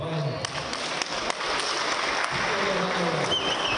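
Audience applauding a boxing bout's winner, the clapping swelling about half a second in and running on steadily, with a voice heard briefly over it around the middle.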